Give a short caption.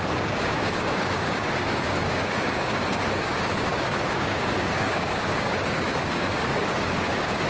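River rapids: a steady, even rush of water.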